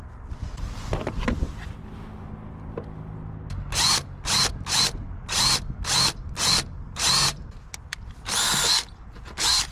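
DeWalt cordless drill drilling a hole in a sailboat mast, run in short trigger bursts about two a second, then one longer run and a final short burst near the end.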